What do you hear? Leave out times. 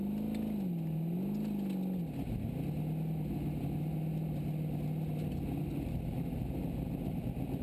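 A Formula Offroad buggy's engine heard from inside the car, its revs rising and falling quickly over and over.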